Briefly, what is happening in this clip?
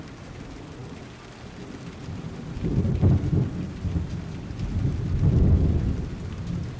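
Steady rain with rolling thunder, a looped ambience track.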